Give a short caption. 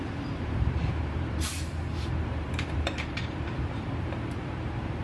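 Light clicks and clinks of a metal cake knife and cake server against a ceramic plate and a plastic cake turntable while a slice of layer cake is lifted onto the plate.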